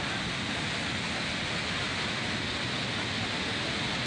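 Muddy floodwater rushing down a rocky channel: a steady, loud roar of churning water.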